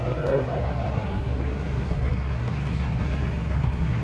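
Piper Super Cub's engine and propeller running steadily as the plane moves low along the runway.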